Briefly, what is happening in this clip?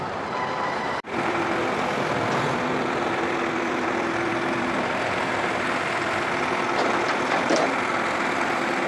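Tow truck engine idling steadily while its tilted flatbed is being loaded, with a few light clinks, broken by three brief dropouts.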